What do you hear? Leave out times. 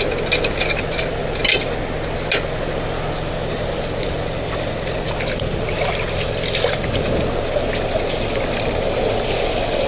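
Boat trailer's hand winch ratchet clicking rapidly as its strap is pulled off the spool, over the tow vehicle's engine idling. A few sharp knocks follow later.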